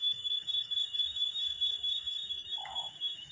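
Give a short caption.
Night-time forest chorus of insects and frogs: steady high-pitched trills throughout.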